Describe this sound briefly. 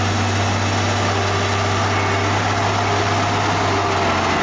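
Heavy diesel engine of earthmoving machinery running steadily, a loud low drone.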